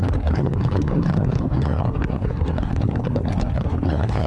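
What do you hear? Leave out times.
Steady wind rush on the microphone of a camera mounted on a Vespa GTS 300 scooter at road speed, with the scooter's running and tyre noise beneath it.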